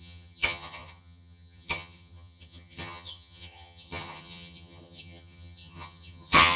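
Chickens clucking, with sharp knocks about a second apart and a loud one near the end, and small high chirps between them.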